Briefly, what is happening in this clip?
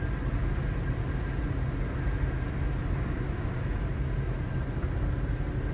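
Steady drone of tyres and engine heard inside a car cabin while driving at highway speed on a toll road.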